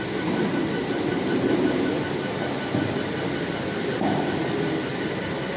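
Steady rumbling background noise, with a soft knock about three seconds in and a sharper click a little after four seconds.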